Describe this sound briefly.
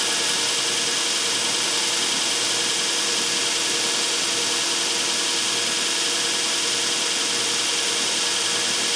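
Belt grinder running steadily, its abrasive belt grinding a steel knife blade cut from a lawnmower blade on the small contact wheel to shape the bevel, a loud even grinding hiss over the motor's hum.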